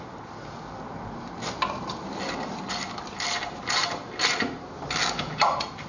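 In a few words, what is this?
wheel nuts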